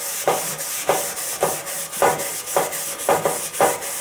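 Handheld mineral-abrasive scrubber pad, loaded with polish, rubbing the stainless steel inside of a grill lid in back-and-forth strokes, about two strokes a second, each starting sharply and fading. The pad is scouring rust and grime off the steel.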